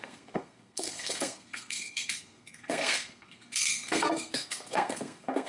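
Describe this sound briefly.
Plastic wrapping and foil card packs crinkling as a trading-card box and its packs are handled.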